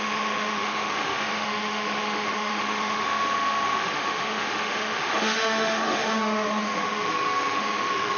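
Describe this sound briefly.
Smeal fire truck's diesel engine and fire pump running steadily at pump speed, near 1,100 rpm, with a steady whine, while the pump is cavitating.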